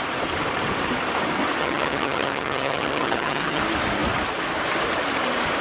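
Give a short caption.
Steady rush of water along the hull of the steam yacht Gondola under way.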